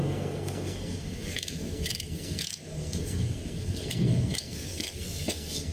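Knife blade scraping and clicking along the rib bones of a bluefin tuna as the loin is cut free, in a series of short strokes from about one and a half seconds in, over a low steady background rumble.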